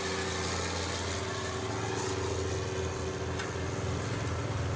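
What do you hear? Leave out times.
Large diesel tractor engine running steadily at a low, even speed.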